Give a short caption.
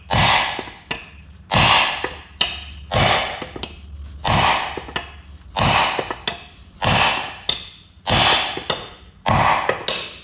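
A mallet striking a black walnut wedge, driving it into the kerf of an axe handle to lock the axe head on.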